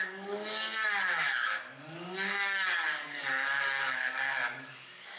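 Handheld rotary tool with a small cutting disc whining as it cuts square notches; the whine dips and rises in pitch several times as it works.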